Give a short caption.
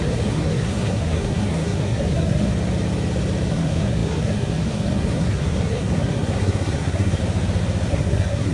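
Single-engine ski plane's piston engine and propeller droning steadily, heard inside the cockpit while descending toward a glacier landing.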